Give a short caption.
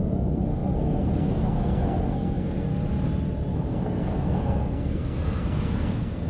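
Vespa Super scooter's two-stroke single-cylinder engine running on the road under a heavy low rumble, its pitch wavering slightly.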